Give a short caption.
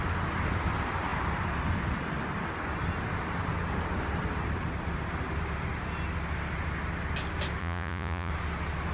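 Diesel engine of a fire brigade aerial ladder truck running steadily, a constant low hum with a hiss above it.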